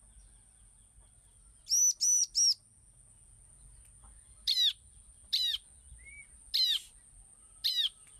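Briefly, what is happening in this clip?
Bar-winged prinia (ciblek) calling.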